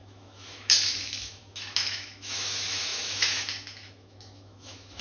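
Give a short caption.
Aerosol spray paint can spraying silver paint in a series of hissing bursts.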